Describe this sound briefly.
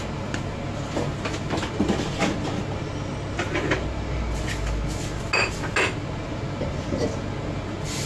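Kitchen clatter of pots, utensils and dishes being handled, with scattered sharp knocks.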